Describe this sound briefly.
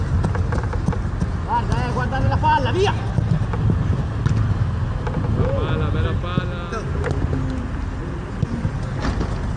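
Footballs being kicked on a grass pitch.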